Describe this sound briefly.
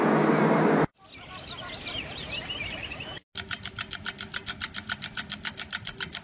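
A steady, low city hum cuts to birds chirping.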